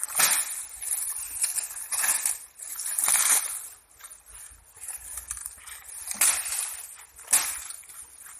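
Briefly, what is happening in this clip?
Someone pushing through dense, dry brush: leaves and stems rustling.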